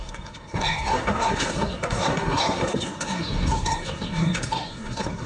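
Dairy cows in a tie-stall barn at the feed alley, with animal calls and many short knocks and rustles as they eat, starting suddenly about half a second in.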